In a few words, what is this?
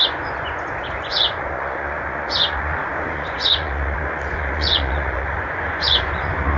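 bird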